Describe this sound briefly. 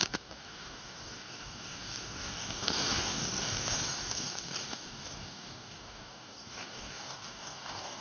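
A skier going past at high speed, the skis hissing over the snow.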